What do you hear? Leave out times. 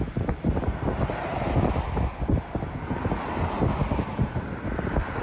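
Strong gusty wind buffeting the microphone in rapid low thumps.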